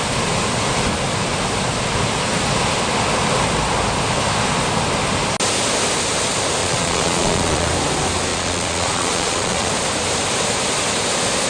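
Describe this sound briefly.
Floodwater rushing over rocks and pouring over a concrete weir: a loud, steady rush of whitewater from a river in flood.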